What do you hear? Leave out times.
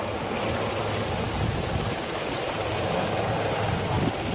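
Marine One, a Sikorsky VH-3D Sea King helicopter, flying low and descending to land: steady, loud rotor and turbine noise.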